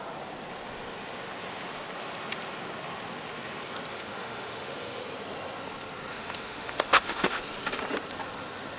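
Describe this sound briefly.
An SUV driving slowly past and turning, a steady engine and tyre noise.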